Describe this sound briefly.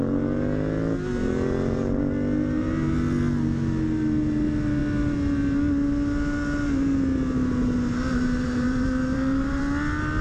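Suzuki Bandit 600's inline-four engine heard from the rider's seat, its pitch climbing and falling several times as the throttle is opened and eased off.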